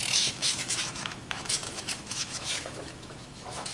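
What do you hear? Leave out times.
Sheets of drawing paper rustling and sliding as they are handled.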